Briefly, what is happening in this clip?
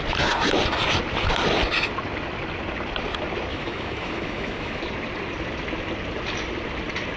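Water running and trickling steadily into a grated concrete trout pool.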